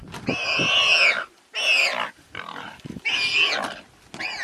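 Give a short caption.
Warthog squealing in distress, over and over, as a lioness holds it by the throat.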